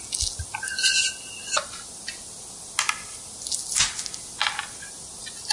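Plastic wrap crinkling and squeaking under a wooden rolling pin as tart dough is rolled out. Then come a few sharp clicks and taps, the loudest about four seconds in, as a clear plastic guide bar is handled on the wooden board.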